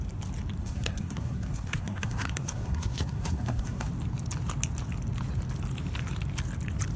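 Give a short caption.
Dog gnawing and chewing a raw pork rib, with scattered small wet clicks and crunches of teeth on meat and bone over a steady low rumble.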